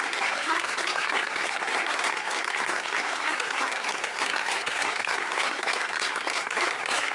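A crowd applauding steadily: many hands clapping at once in a dense, continuous patter.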